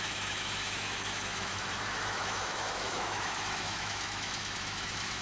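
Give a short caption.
Heavy diesel equipment at a dirt-screening site running steadily: a Cat 311D excavator's engine working as it feeds a screener, a constant low engine hum under a rattly hiss.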